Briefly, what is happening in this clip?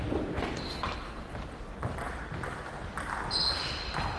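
Table tennis balls clicking sharply off bats and tables, scattered and irregular, ringing in a large hall.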